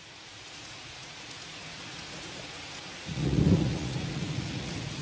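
Steady rain hiss swelling in, then a rumble of thunder breaking in about three seconds in and rolling on under the rain.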